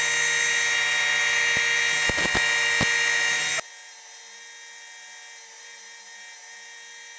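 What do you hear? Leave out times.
Industrial lockstitch sewing machine running steadily with a high whine while stitching tulle.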